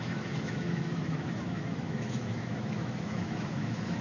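An engine idling steadily, a low even hum.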